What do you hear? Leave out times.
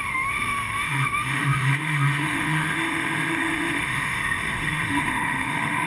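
Winged dirt late model race car's V8 engine heard from inside the car at racing speed. The revs rise and fall again and again through the laps.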